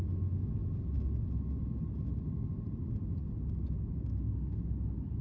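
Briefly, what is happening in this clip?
Cabin sound of a Boeing 737 MAX 8 on its takeoff roll and initial climb: the CFM LEAP-1B engines at takeoff thrust and the wheels on the runway make a steady loud rumble.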